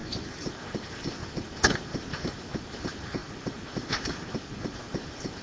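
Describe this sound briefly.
Lecture-room background noise: faint scattered clicks, taps and rustles from the students.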